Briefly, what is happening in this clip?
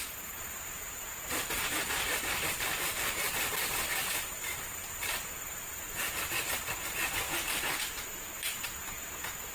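Bamboo slats of a treehouse wall being handled and worked on: irregular scraping and rubbing bursts with scattered sharp knocks and clicks.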